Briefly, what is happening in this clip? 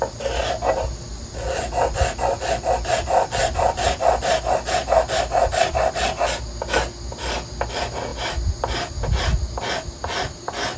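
Steel card scraper shaving the arch of a violin plate: a run of short, quick scratchy strokes on the wood, with a few longer, smoother passes part-way through. This is the final smoothing of the arch after planing.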